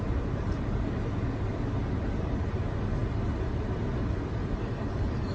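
Steady low rumble with hiss, the even background noise of a running machine, with a few faint ticks.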